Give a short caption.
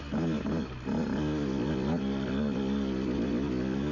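2015 Husqvarna TC150 two-stroke dirt bike engine being ridden, its pitch rising and falling with the throttle.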